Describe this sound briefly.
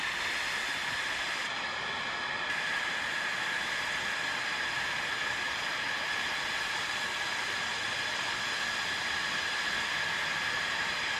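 F-16 Viper's General Electric F110 turbofan idling on the ramp: a steady high whine with a rushing hiss.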